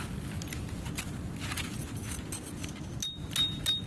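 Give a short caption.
Camping hammer driving a steel tent peg into hard ground.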